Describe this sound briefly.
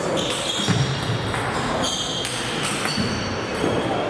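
Table tennis balls clicking off bats and tables in quick, irregular succession, from this rally and the other tables in play, over a steady murmur of voices in a large sports hall.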